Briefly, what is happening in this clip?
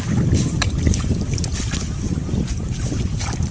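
Wind buffeting the microphone in a steady low rumble, with many small splashes and squelches of water and mud as rice seedlings are pushed by hand into a flooded paddy.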